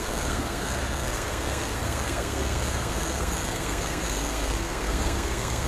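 Boat engine running steadily with an even low hum, under the rush of water from the churning wake and wind.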